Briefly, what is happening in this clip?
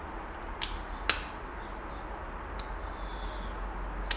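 A handful of sharp desk clicks and taps from work at the computer, about six in all.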